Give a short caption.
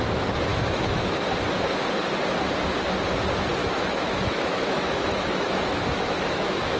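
Stream water running steadily: an even rush with no breaks.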